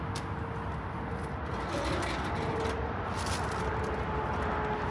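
Steady outdoor background noise with a low rumble, a faint steady tone and a few brief faint clicks.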